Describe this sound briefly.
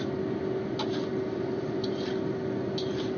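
Metal spatula stirring and scraping sliced bamboo shoots and vegetables around a non-stick wok, with light sizzling of the frying and frequent small clicks of the spatula against the pan, over a steady low hum.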